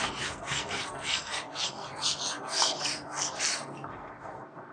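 Whiteboard eraser wiping a whiteboard in quick back-and-forth strokes, about three a second, a dry rubbing swish. The wiping stops a little past three and a half seconds in, and a faint click follows near the end.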